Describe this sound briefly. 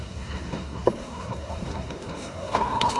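A flock of chickens clucking softly.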